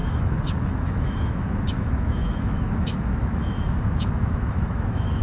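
Steady low rumble of distant road traffic. Over it a bird calls over and over, a sharp high chip about once a second alternating with a short lower note.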